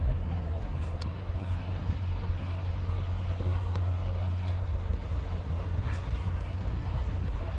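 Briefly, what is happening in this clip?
Semi-truck diesel engine running at low speed as the tractor-trailer backs up slowly: a steady low rumble with a few faint ticks.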